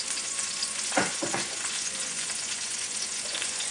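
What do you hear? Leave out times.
Flour-coated bone-in chicken thighs frying in oil in a stainless steel sauté pan over a high gas flame: a steady sizzling hiss as the meat browns.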